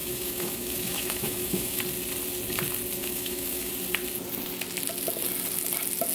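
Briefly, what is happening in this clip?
Beef burger patty sizzling in a hot frying pan, a steady crackling hiss.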